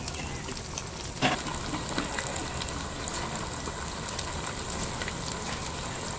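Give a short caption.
Chopped tomatoes and onions sizzling in oil in a clay cooking pot, a steady crackle with small pops, while spices are added.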